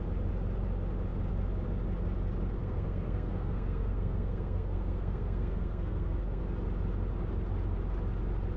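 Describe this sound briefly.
Motorized outrigger boat's (bangka) engine running steadily under way.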